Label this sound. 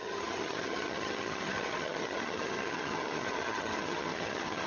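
hair dryer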